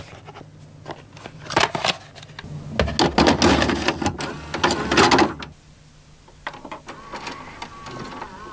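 VHS cassette handled and pushed into a Universum VHS video recorder. The recorder's loading mechanism clatters and clunks as it draws the tape in, then settles into a faint steady motor whine as the tape transport runs.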